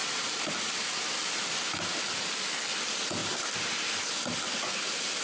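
Knife chopping Thai chili peppers on a wooden chopping block: a few sharp knocks about a second apart. Under them runs a steady sizzling hiss of food frying.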